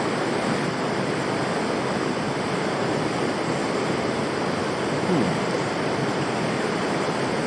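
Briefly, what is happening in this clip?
Steady rushing of a flowing river.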